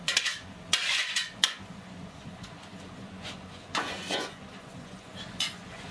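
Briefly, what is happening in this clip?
A metal ladle scraping and clinking against a steel cooking pot and a metal tray as mushrooms are tipped into the pot and stirred: a long irregular run of short scrapes and clanks.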